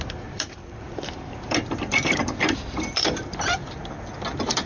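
Metal clinks and clanks of a Roadmaster tow bar being unhooked from a vehicle's base plate: a sharp clank about half a second in, then a run of jingling rattles of pins, clips and cable hooks.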